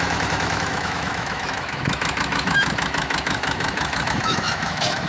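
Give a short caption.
A 30 hp farm tractor's diesel engine runs steadily as it tows a trolley loaded with onions over soft field ground.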